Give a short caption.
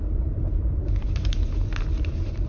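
Steady low rumble of a car driving.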